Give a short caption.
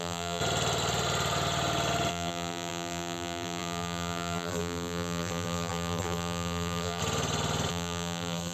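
Iseki KVR70 tiller's single-cylinder petrol engine (Iseki FE-170G) running steadily.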